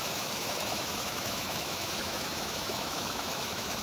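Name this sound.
stream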